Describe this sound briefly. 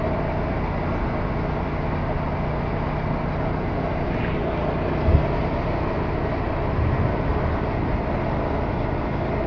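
Aprilia RS 457's parallel-twin engine running at steady road speed under broad wind noise.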